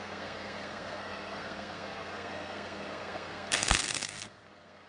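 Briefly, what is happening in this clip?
Stick (arc) welding: the electrode arc gives a steady crackling sizzle over a low hum.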